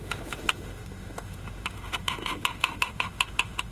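Boiled sweet corn kernels tipped from a perforated metal strainer into a steel basin: a quick run of sharp clicks and taps, coming faster and louder in the second half.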